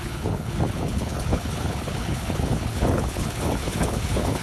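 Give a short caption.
Claas Mega 360 combine harvester running while cutting wheat.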